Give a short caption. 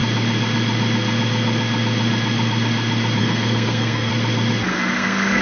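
KMG belt grinder with a two-horsepower motor on a variable frequency drive, running with a steady hum.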